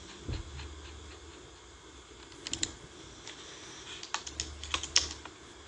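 A handful of light, sharp taps and clicks from a hand, clustered about two and a half to five and a half seconds in, the tapping or typing kind of sound. Under them runs a faint low hum.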